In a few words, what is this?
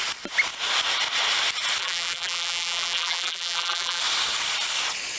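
torch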